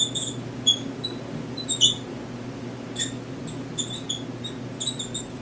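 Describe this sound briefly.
Marker squeaking on a lightboard's glass as words are written: many short, irregular high-pitched squeaks, one for each stroke.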